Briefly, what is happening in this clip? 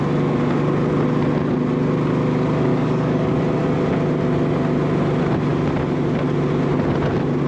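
1998 Honda VT1100 Shadow Ace Tourer's 1100 cc V-twin engine running steadily under way, heard from the rider's chest.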